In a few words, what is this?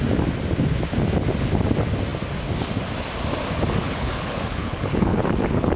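wind and surf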